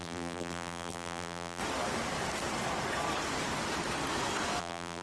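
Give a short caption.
Steady wind noise on an open quayside.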